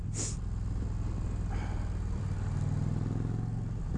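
Indian Challenger's liquid-cooled V-twin on its stock exhaust, running at highway speed and heard from the rider's seat as a steady low drone. The engine note changes about two and a half seconds in, and a short hiss comes about half a second in.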